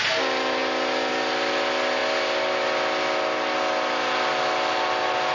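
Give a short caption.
Diesel freight locomotives approaching and passing close while pulling hard upgrade, the lead unit sounding its air horn of several notes.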